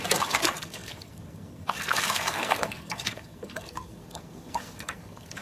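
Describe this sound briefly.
Lake water lapping and trickling against the boat's hull.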